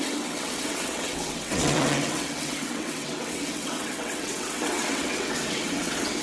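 Water running steadily from a tap into a tiled bathroom, with a louder splash about two seconds in from a small monkey moving in the water of a plastic tub.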